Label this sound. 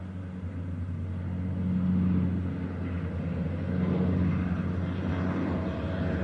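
airplane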